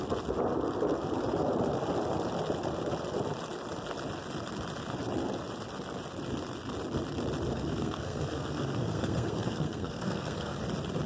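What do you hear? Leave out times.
Close thunder.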